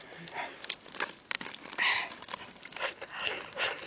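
Close-up eating sounds of grilled fish being bitten and chewed straight off the leaf: an irregular run of short wet clicks, smacks and crackles.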